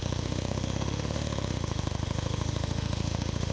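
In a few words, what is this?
motorcycle engine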